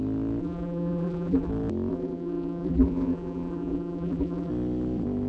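Ducati Hypermotard 950 SP's L-twin engine, breathing through aftermarket stainless-steel exhaust cans, accelerating hard: the revs climb, then drop at three quick upshifts about one, two and a half and four seconds in, before holding steady near the end. Loud.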